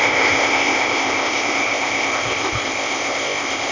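Electric kitchen blender running steadily at speed, grinding yogurt, almonds, fried onion and ground coconut into a paste for curry gravy.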